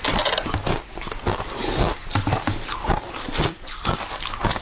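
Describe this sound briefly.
Frozen shaved ice being bitten and crunched in the mouth, a rapid, continuous crackle of breaking ice, mixed with a metal spoon scraping and scooping through the ice in a plastic tub.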